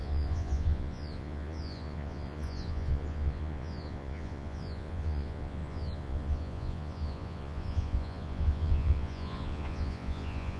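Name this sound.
bird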